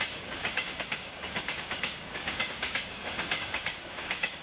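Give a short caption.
Freight wagons of a long train rolling past at speed: a continuous rumble and metallic rattle with a steady clickety-clack of many wheelsets knocking over the rail joints.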